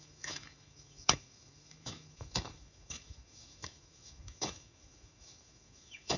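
Short-handled hand hoes chopping into soil: faint, sharp, irregular strikes, roughly one or two a second.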